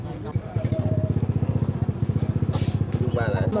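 Motorcycle engine running close by with a fast, even putter, starting abruptly under a second in. Voices come in near the end.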